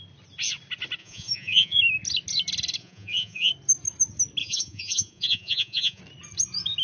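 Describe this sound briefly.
Hill blue flycatcher singing in full voice, a long varied run of high whistles, pitch glides and fast trills in phrases broken by short pauses.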